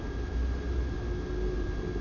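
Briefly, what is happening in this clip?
Cooling fans of a Razer Core X eGPU enclosure running at full GPU load, a steady rushing fan noise.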